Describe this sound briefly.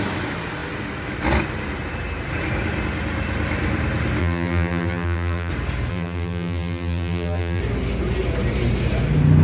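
Pulling tractor's diesel engine. The first stretch is quieter.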